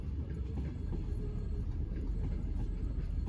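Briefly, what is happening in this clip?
Freight train of open-top gondola wagons rolling past close by: a steady loud low rumble, with the wheels clicking over the rail joints.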